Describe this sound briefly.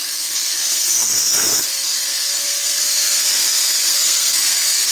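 Electric angle grinder's disc cutting and grinding a metal exhaust pipe in repeated passes, louder each time the disc bites into the steel. Between passes the motor runs free with a steady whine, which sags when the disc is pressed in and rises again on release.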